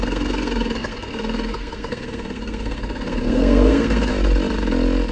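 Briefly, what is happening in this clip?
Dirt bike engine running under way on a trail, its pitch rising and falling as the throttle is opened and eased off.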